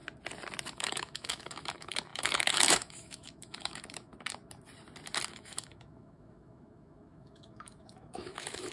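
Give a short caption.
Small plastic Maltesers packet crinkling and crackling in the hands in repeated bursts as it is handled and torn open.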